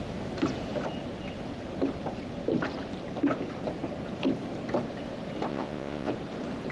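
Small wind-driven waves lapping and slapping against the boat's hull, with a slap every second or less over a steady wash of wind and water.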